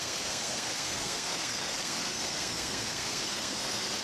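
Torrential wind-driven storm rain: a loud, steady rush with no let-up.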